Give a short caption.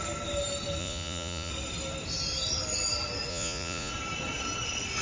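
Electric subway train running on the track.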